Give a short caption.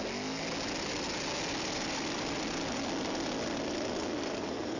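Supercharged 360 cubic-inch V8 of an AP5 Valiant held at high revs in a burnout, rear tyres spinning on the pad. The revs hold steady.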